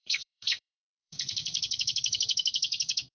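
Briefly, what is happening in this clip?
Common tailorbird singing.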